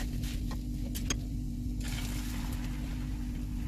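Cooking at a nonstick frying pan on a gas stove: a utensil tapping the pan with two sharp clicks a little after one second, and a soft hiss around two seconds in as beaten egg mixture is poured in to extend a rolled omelette. A steady low hum runs underneath.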